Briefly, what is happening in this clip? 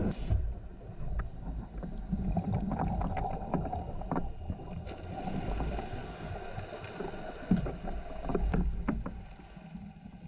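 Diver propulsion vehicle's electric motor running underwater with a steady whine.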